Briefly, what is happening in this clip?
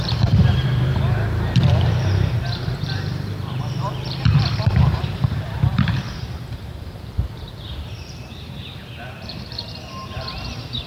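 A football being struck: about seven sharp thuds spread irregularly.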